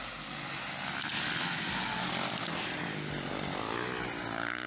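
Several motocross bikes racing, their engines revving up and down through the gears, louder from about a second in. Near the end one bike revs hard close by, its pitch rising and falling.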